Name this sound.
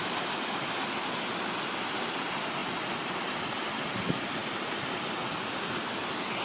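waterfall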